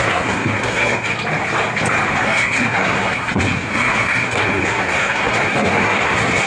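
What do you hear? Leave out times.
Cavers moving through a narrow cave passage: continuous rustling and scraping of oversuits and a tackle bag against rock.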